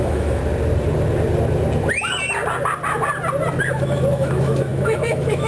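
Low, steady engine rumble of street traffic, with people's voices exclaiming and talking from about two seconds in.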